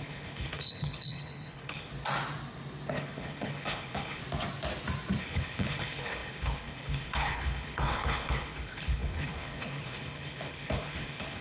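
Slotted spatula scraping and tapping around a non-stick wok as onions and peppers are stirred, over a faint sizzle of frying.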